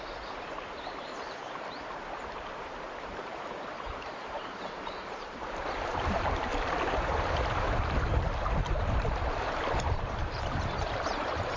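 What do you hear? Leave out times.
A shallow mountain creek flowing over logs and stones, a steady rush of water.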